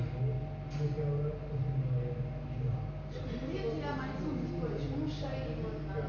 Barca de Alva, Portugal
Gravacao binaural em Barca de Alva. Mapa Sonoro do Rio Douro Binaural recording in Baraca de Alva, Portugal. Douro River Sound Map